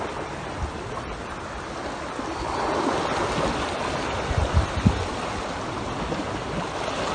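Small sea waves washing against the shore rocks: a faint, steady wash that swells about three seconds in, with a few soft low thumps a little later.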